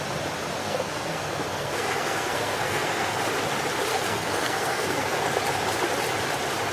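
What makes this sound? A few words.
stream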